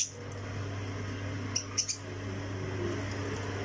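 Hot oil sizzling steadily around ring samosas deep-frying in a wok, over a steady low hum, with a couple of light clicks about two seconds in.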